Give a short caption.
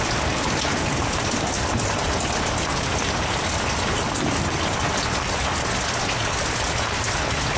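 Heavy rain falling steadily, with scattered sharp ticks of single drops striking a surface.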